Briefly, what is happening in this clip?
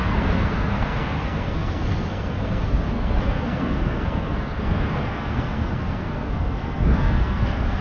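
City street traffic: a steady wash of cars and other vehicles on a busy road, swelling and easing as vehicles pass.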